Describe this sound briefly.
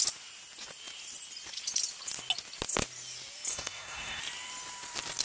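Scattered light clicks and knocks of footsteps and tools being handled on a concrete slab.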